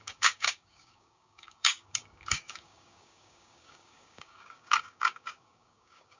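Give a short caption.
Sharp mechanical clicks and clacks from a Sig Sauer P365 air pistol being handled, its slide and controls worked by hand. About twenty short clicks come at irregular intervals, some in quick pairs.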